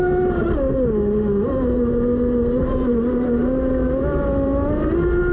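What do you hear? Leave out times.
Electric brushless motor of an RC speedboat running on a 6S LiPo.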